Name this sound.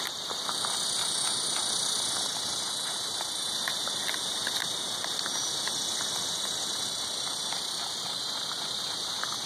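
insects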